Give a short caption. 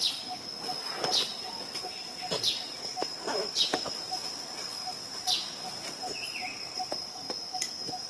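Insects trilling: a steady high-pitched tone and a lower pulsing buzz.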